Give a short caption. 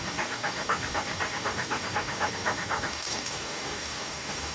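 Hot melted pine resin and birch oil crackling and sizzling in a small metal can over an alcohol burner while being stirred with a stick, beginning with scattered clicks and thickening into dense crackling.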